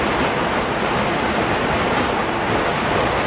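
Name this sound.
rain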